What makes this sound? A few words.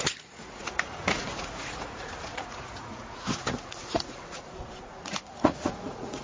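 motorhome door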